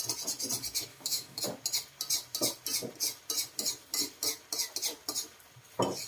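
Spatula scraping and tapping against a steel wok while stir-frying instant noodles, about four quick strokes a second. The strokes thin out near the end, with one louder knock about five and a half seconds in.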